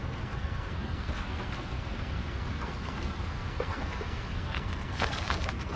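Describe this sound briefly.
Wind buffeting the microphone in a steady low rumble over lapping water, broken by bursts of splashing at the surface from a hooked striped bass being played.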